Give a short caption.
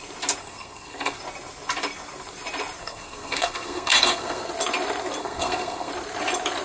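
Drummond lathe running under belt drive, its spindle and gearing turning with a continuous uneven clatter of ticks and clicks.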